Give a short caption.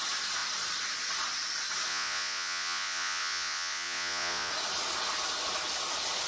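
Steam hissing out of a Philips electric pressure cooker's pressure-release valve, opened by hand to let the pressure down after cooking.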